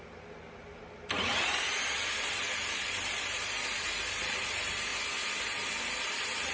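Bauer 1695E-B 13-amp corded right-angle drill starts about a second in, winds up quickly and runs steadily under load, boring through wood framing. It stops suddenly near the end.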